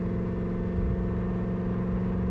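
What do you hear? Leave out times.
Lamborghini Huracán STO's naturally aspirated V10, heard from inside the cabin, pulling through the gears.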